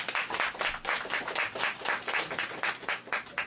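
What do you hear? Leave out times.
Hand clapping.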